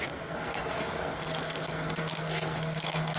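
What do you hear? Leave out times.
Small scissors snipping through a paper pattern and fabric.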